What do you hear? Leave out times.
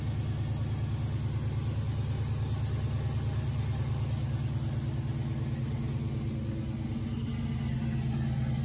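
2012 Chevrolet Silverado's V8 idling steadily just after its first startup on new long-tube headers and a catless off-road Y-pipe.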